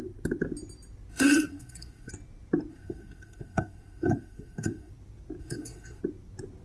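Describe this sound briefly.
Snap-ring pliers clicking and clinking against the lock ring on the fan-wheel hub of a 500W air-cooled CNC spindle as the ring is worked off. Irregular small metallic clicks, a handful of them louder.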